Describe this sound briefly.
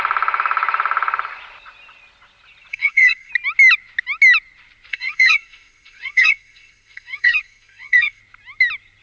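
Male black woodpecker calling, with no speech.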